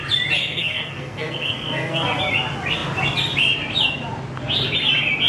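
Caged red-whiskered bulbuls singing: quick, short warbled phrases that follow one another closely without a break.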